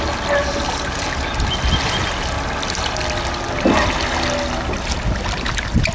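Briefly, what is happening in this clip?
Wind rumbling on the microphone at the waterside.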